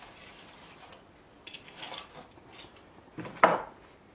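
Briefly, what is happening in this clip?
Knife scraping and cutting a sheet of fibre insulation against a brick.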